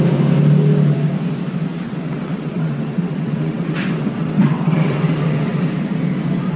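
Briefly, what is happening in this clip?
Steady low rumble and hiss of background noise.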